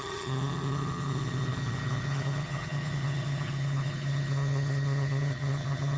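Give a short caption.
1¼-inch Kennametal HARVI I TE carbide end mill taking a heavy milling cut on a 100 HP CNC machine spindle.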